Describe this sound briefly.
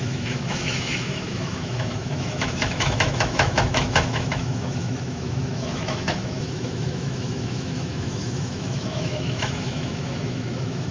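Potato gnocchi sizzling in melted butter in a steel frying pan, with clinks and scrapes of a metal slotted spoon against the pans, over a steady low hum.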